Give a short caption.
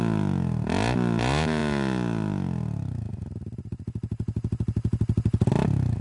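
Suzuki Raider R150 Fi's single-cylinder four-stroke engine, heard through its exhaust muffler, revved in quick throttle blips.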